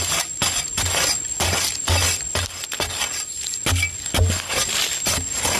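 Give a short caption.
A digging tool chopping into hard, dry soil in quick repeated strikes, each a sharp crunchy hit with a dull thud, as the ground is broken up and loosened.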